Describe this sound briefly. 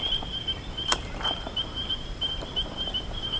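Insects trilling steadily in a high-pitched, continuously pulsing chorus, with a few faint clicks and taps scattered through it.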